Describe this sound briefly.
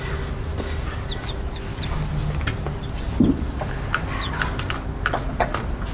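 Young white chickens making faint short calls in their cage.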